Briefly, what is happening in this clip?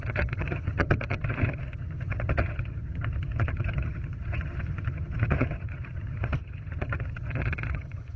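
Wind buffeting the microphone over the hiss of water rushing past the hulls of a Nacra 5.0 beach catamaran under sail.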